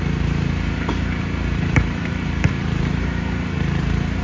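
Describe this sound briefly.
Basketballs bouncing on an outdoor hard court.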